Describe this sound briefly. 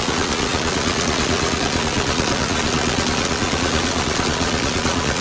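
An engine idling steadily, with an even low throb that does not change.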